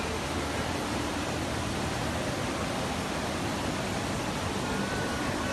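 Loud, steady rush of water from an indoor standing-wave surf simulator, its pumps driving a continuous sheet of water up the ramp.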